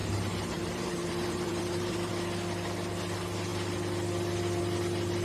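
Hydraulic scrap-metal baler's power unit running steadily, its pump giving a constant low hum with a steady tone above it, while the hydraulic cylinder swings the press's hinged lid open.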